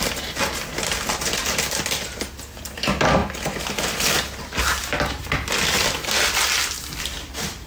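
Thin clear plastic bag crinkling and rustling as it is handled and opened, with irregular crackles; it is loudest about three seconds in.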